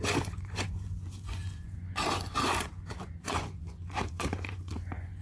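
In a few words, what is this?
crunching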